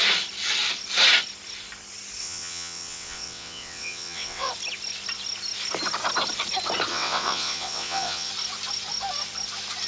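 Farmyard fowl honking and calling, busiest in the second half, over a steady fast, high chirping. Near the start there are two loud noisy bursts about a second apart.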